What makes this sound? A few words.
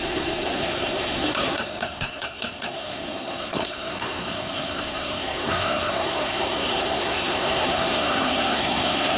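hammer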